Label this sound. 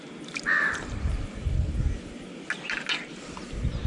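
crow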